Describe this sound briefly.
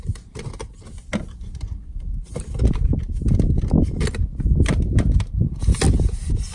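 Rustling handling noise with many scattered clicks and light metallic clinks.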